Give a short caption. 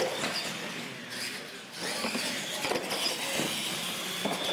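Radio-controlled monster trucks racing on a concrete floor: a high steady whine of their electric motors and gears over rolling tyre noise, with occasional knocks as they hit ramps and bump along.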